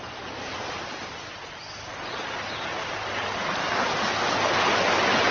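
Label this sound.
floodwater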